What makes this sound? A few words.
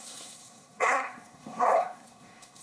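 dog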